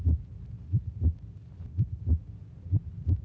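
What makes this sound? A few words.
heartbeat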